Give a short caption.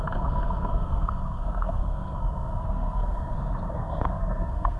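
Muffled underwater sound picked up by a camera submerged in a sea turtle tank.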